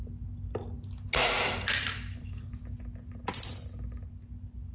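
Knapping percussion on a heat-treated Flint River chert knife preform. A sharp crack a little over a second in trails off in a short scratchy rattle with a second click inside it. About three and a half seconds in comes another sharp, glassy, ringing strike.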